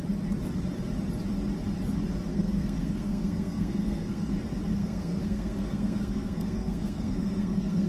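Steady cabin drone of a Boeing 757-200 taxiing onto the runway: its jet engines at low taxi power, heard through the fuselage as an even low hum and rumble.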